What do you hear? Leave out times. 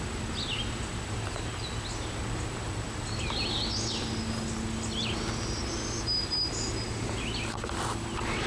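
Woodland birds singing short, scattered phrases over a steady low rumble and a faint thin high tone.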